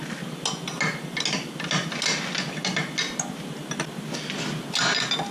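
Metal tool and bolt clicking and clinking as a bolt on a tractor's radiator is worked at by hand: irregular sharp clicks, the loudest about four and a half seconds in.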